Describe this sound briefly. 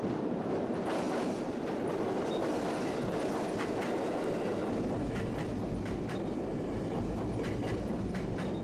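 JR East E257 series 5000 electric multiple unit passing close at speed: a loud steady rumble with a rapid clickety-clack of wheels over rail joints.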